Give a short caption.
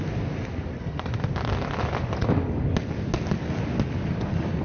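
Fireworks display: a continuous rumble of bangs and crackling, with many sharp reports scattered irregularly throughout.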